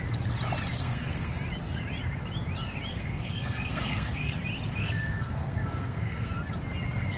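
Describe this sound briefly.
Mixed chorus of birds at a wading-bird rookery, many short calls overlapping.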